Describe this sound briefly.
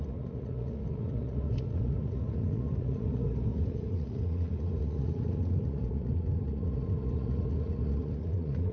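Car engine and tyre noise heard from inside the cabin while driving.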